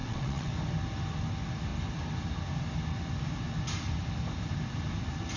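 Steady low rumble of a busy commercial kitchen's fans and burners, with two brief clatters, one about four seconds in and one near the end.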